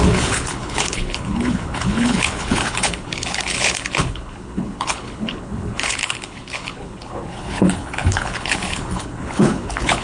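Plastic snack wrappers crinkling and being torn open, with irregular rustling crackles throughout.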